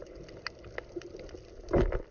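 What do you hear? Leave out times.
Water gurgling and sloshing around a camera that is partly or fully underwater as a snorkeler swims.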